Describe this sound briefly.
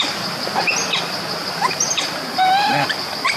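Forest ambience: a steady high-pitched insect drone, with many short chirping calls and a few brief rising calls scattered throughout.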